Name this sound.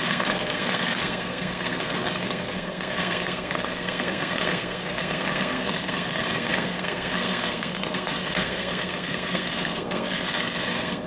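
welder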